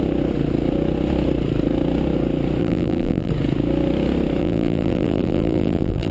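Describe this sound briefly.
Honda XR400 trail bike's single-cylinder four-stroke engine running under load, its revs rising and falling as it rides over stony ground, with clatter and knocks from the bike and stones.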